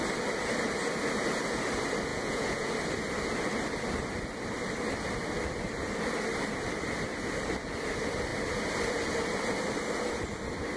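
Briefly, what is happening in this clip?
Train running along the track, heard from aboard: a steady rumble of wheels on rail mixed with wind on the microphone.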